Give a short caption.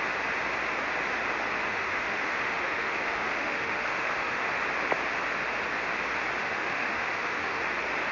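Steady hiss of band noise from a ham receiver tuned to single sideband on 40 metres, with no station transmitting.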